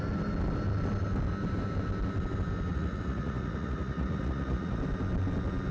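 Quadcopter's electric motors and propellers heard from its onboard action camera: a steady whine over heavy rumbling prop wash and wind buffeting, the whine dipping slightly in pitch near the end.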